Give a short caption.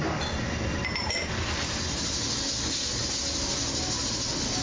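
Steady low roar of commercial kitchen equipment, with a faint high whine.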